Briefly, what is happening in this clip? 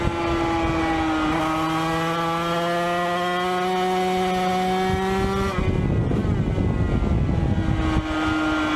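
Yamaha TZ250 racing motorcycle's 250 cc two-stroke twin revving hard on track, its high buzzing note climbing and falling with the throttle.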